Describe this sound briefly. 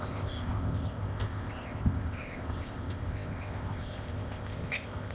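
Steady low mechanical hum holding several even pitches without change, like an engine running at idle.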